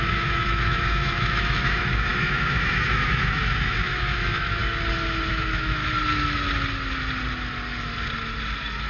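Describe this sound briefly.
Snowmobile engine running at speed along a trail, its note wavering, with wind rumbling on the microphone.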